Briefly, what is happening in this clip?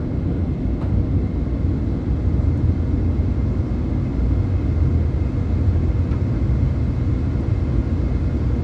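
Steady low rumbling noise that holds an even level throughout, with a faint thin high tone above it and no distinct knocks or splashes.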